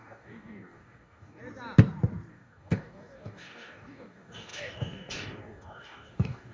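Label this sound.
vehicle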